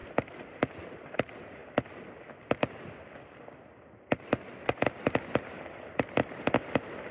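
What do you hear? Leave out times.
Fireworks finale: aerial shells bursting in a rapid barrage, many sharp bangs and cracks over a continuous rumble.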